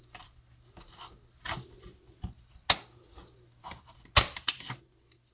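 Fingers working a laptop RAM module out of its slot: scattered small clicks and light rubbing of plastic and the metal retaining clips, with the sharpest click about four and a half seconds in.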